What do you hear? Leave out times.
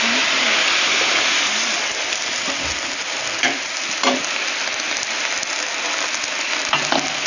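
Meat sizzling as it fries in a large aluminium pot, a steady hiss.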